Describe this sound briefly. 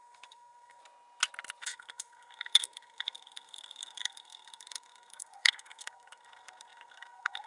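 Plastic parts of a 3D-printed PLA lathe chuck clicking and knocking as they are handled and fitted together.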